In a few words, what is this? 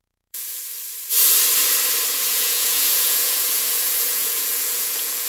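frying food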